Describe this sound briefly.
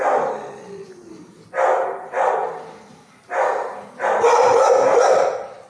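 Shelter dogs in nearby kennels barking over and over, in quick runs of barks with short pauses in between.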